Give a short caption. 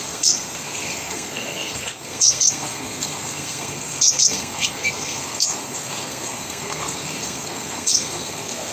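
Caged konin (brown-throated sunbird) singing: irregular bursts of short, high-pitched chirps run together into rapid chattering runs, with brief pauses between bursts.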